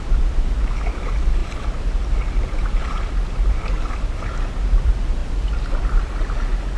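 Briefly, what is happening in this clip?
Canoe paddle strokes in lake water: a swish and splash of the blade coming and going in a steady rhythm, over a constant low rumble.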